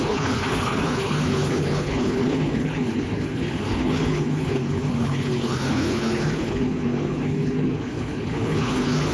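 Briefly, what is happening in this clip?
Dirt track race cars running laps on the oval, their engines revving and rising and falling as they go by.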